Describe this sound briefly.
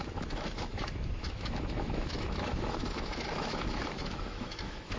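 Conway WME enduro mountain bike on Schwalbe tyres riding down a steep, rough trail: a constant rush of tyre and trail noise with dense knocks and crunching impacts.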